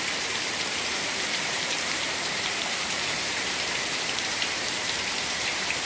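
Heavy downpour falling steadily, a dense even hiss with scattered small drip ticks, as rainwater leaks in and splashes onto a flooded concrete floor.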